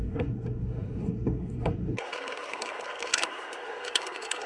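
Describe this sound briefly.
Irregular light metallic clicks and taps of a T-handle Torx driver working T27 bolts out of a motorcycle's plastic fairing.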